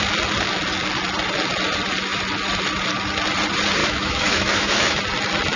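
Snowmobile running at a steady cruising speed along a trail, heard from the rider's seat: an even engine hum over a constant rushing noise, with no change in pace.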